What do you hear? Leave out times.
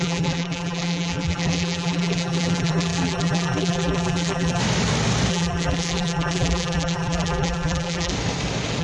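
Spinning foam-cloth brushes of a Washworld Profile Max soft-touch car wash scrubbing over the car's windshield and side window with water spray, heard from inside the cabin as a steady rain-like rush.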